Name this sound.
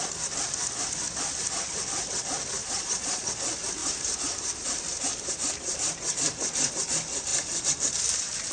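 saw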